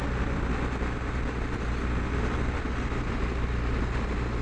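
BMW R1200GSA boxer-twin motorcycle engine running steadily at cruising speed, mixed with wind and road noise.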